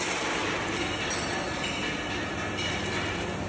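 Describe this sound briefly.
Wheat thresher running with a steady mechanical drone and rattle, with metallic clinks and knocks.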